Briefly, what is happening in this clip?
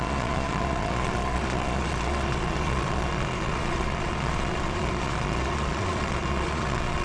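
Tractor engine running steadily while the tractor drives along, heard from inside the cab.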